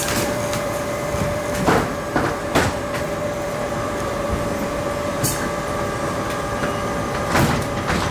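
Lisbon tram running along its rails, with a steady whine and a few sharp clacks, the clearest about two and three seconds in and again near the end.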